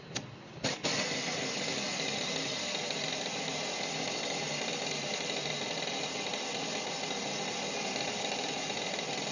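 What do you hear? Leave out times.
Impact wrench hammering steadily on a ball joint press screw, forcing the lower ball joint of a 2017 Dodge Ram 1500 out of the steering knuckle.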